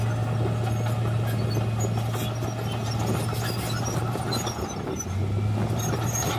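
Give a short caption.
D53P crawler bulldozer's diesel engine running at a steady pitch while it pushes soil.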